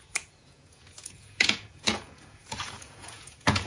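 A handful of light, separate clicks and knocks from a ring binder and stationery being handled and moved on a wooden table.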